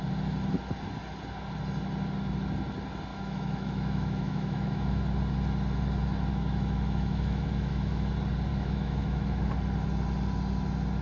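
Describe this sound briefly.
1997 GMC TopKick bucket truck's engine running steadily while the aerial boom is raised.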